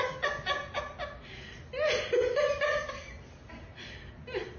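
High-pitched laughter in quick rhythmic chuckles: a run at the start, another about two seconds in, and one short chuckle near the end.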